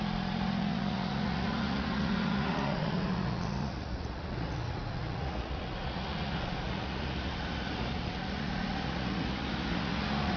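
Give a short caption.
Honda CB500F's 471 cc parallel-twin engine heard from the rider's position at track speed. Its pitch rises and falls several times as the bike accelerates and slows through corners, over steady wind noise.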